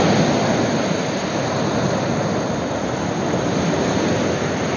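Steady sea surf washing onto the beach, an even rushing noise without breaks.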